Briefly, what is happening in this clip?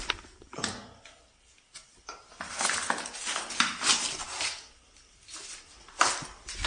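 Footsteps scuffing and crunching over loose dirt and stones on a cave floor, in uneven bursts with a few sharp clicks of small stones knocking together.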